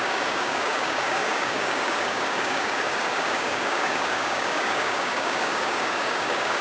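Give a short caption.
Small waterfall: a thin curtain of water falling onto rocks and splashing into a pool, a steady, even rushing splash with no change.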